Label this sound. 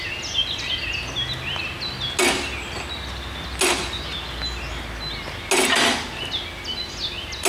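crossing bell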